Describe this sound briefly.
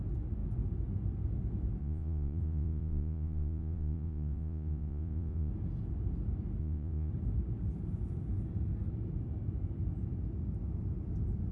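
Steady low rumble of cabin noise inside a Boeing 737-800 descending to land: the CFM56 turbofans and the airflow heard through the fuselage.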